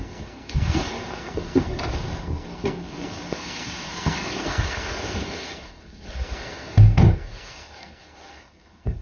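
Knocks and thumps with rustling movement noise, loudest a pair of heavy thumps about six and a half seconds in, like a door or cupboard being shut.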